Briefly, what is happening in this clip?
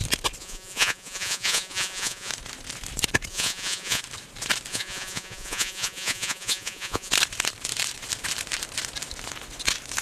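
Blocks of gym chalk crushed and crumbled in the hands: dense, uneven crunching and crackling as the chalk breaks apart and grinds into powder.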